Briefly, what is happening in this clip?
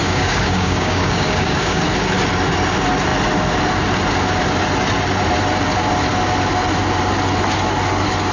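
Diesel locomotive engine running steadily as the engine approaches and passes close by.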